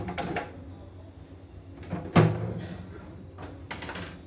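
An embroidery machine being handled and turned over on a wooden workbench: a few light clicks and rattles, then one loud knock about two seconds in as the machine is set down on end, followed by more clatter from its plastic housing.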